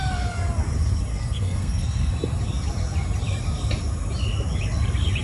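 Outdoor ambience: short bird calls now and then over a steady low rumble, with a faint steady high-pitched hiss.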